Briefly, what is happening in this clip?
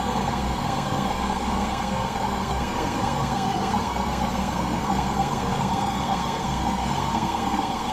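Handheld gas torch on a canister burning with a steady hissing flame, playing on a copper pipe joint of a refrigerator compressor.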